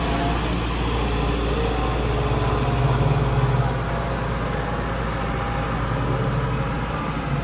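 Diesel engine of a Bomag single-drum road roller running steadily as it drives over loose gravel, getting a little louder about three seconds in.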